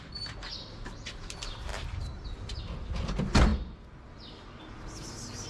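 Rear door of a Dacia van shut with a single loud thump about three and a half seconds in, while small birds chirp in the background.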